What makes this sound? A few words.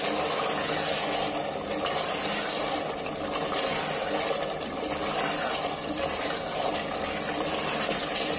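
sizzling gravy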